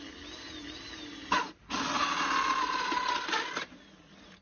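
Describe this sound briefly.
Cordless drill with a hole saw cutting through a plastic PVC soffit panel. The motor runs steadily.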